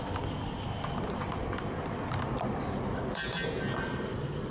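Silicone spatula stirring thin flour batter in a stainless steel bowl, with light clicks against the bowl. About three and a half seconds in comes a sharper clink with a brief metallic ring.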